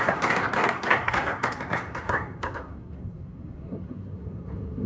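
A small audience clapping, a dense run of handclaps that thins out and stops about two and a half seconds in.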